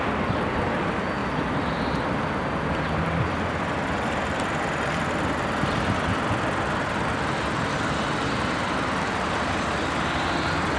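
Steady outdoor background noise: an even rush with no distinct events.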